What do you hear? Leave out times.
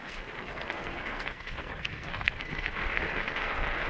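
Mountain bike rolling down a rough dirt and gravel singletrack.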